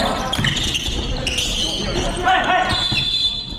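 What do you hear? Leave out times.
Game sound from a basketball court: a basketball being dribbled on the hardwood floor, with players' shouts and calls, in a large echoing gymnasium.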